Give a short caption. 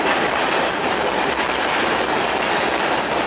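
Long freight train of covered sliding-wall wagons rolling past at steady speed: a continuous rumble of wheels on the rails.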